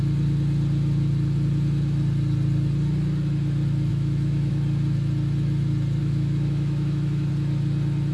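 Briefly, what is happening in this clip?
2004 BMW E46 M3's S54 inline-six idling after a cold start, heard through an Eisenmann Race rear muffler as a steady, deep exhaust note.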